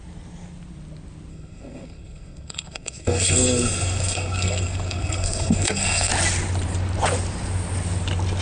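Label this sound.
outdoor ambience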